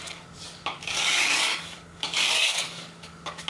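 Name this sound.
grip tape scraping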